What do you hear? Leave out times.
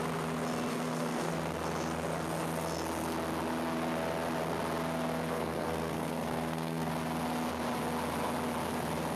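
Cessna 162 Skycatcher's Continental O-200 four-cylinder engine and propeller running at full takeoff power, heard inside the cabin through the takeoff roll and climb-out.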